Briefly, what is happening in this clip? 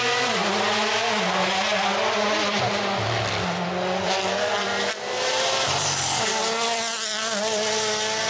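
Rally car engines at full throttle, revving up and down again and again through quick gear changes, with tyres squealing at times.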